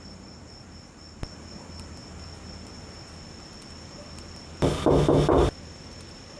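A steady high cricket trill, broken about five seconds in by three quick, loud knocks, as on a door.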